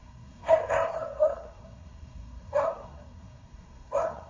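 A dog barking: a quick run of four barks about half a second in, then two single barks about a second and a half apart. It is barking at a delivery worker stopped nearby.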